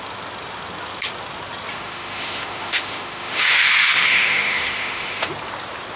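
Baitcasting fishing reel being worked: a sharp click, a second click, a brief high whirring of about a second, then a last small click.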